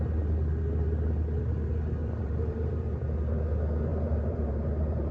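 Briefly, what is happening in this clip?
A small boat's outboard motor running under way, a steady low drone.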